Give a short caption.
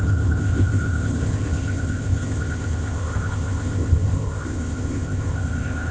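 Polaris RZR side-by-side's engine running while driving, loud and continuous.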